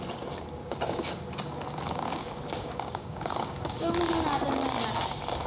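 Thin clear plastic cake container crackling and clicking as it is handled, with a brief voice about four seconds in.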